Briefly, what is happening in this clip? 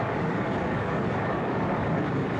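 Airbus A300-600's twin jet engines at takeoff thrust as the airliner climbs out overhead.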